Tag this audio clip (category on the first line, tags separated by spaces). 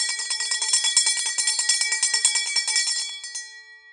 Sound effects > Objects / House appliances
Blue-brand hand shake